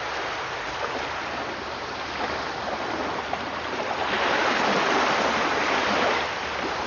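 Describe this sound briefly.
Sea waves washing.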